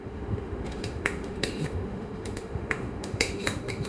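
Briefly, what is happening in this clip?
Spoon clinking and scraping against a bowl as namkeen and chopped tomato are stirred together: a scatter of light, irregular clicks.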